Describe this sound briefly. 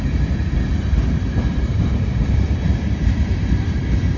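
Mixed freight train rolling past on the near track: a steady rumble of steel wheels on rail as tank cars, covered hoppers, boxcars and gondolas go by.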